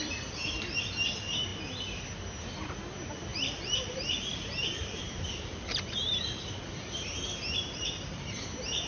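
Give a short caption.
A steady, even rushing noise.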